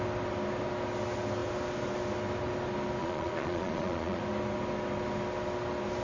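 Steady machine hum with a constant hiss and a few unchanging tones, like an appliance or fan running; no distinct events.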